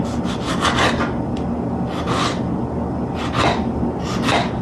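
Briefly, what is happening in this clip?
Kitchen knife slicing a tomato on a wooden cutting board: about ten short cutting strokes and taps, irregularly spaced.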